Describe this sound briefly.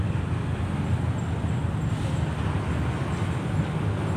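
Steady background road traffic noise with a low rumble, and a few faint clicks.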